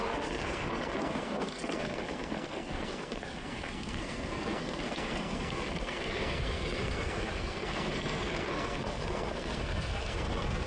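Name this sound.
wind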